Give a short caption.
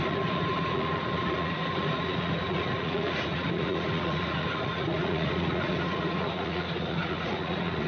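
Automatic fabric rolling machine running steadily: a continuous mechanical clatter with a steady whine, broken by a few sharp clicks.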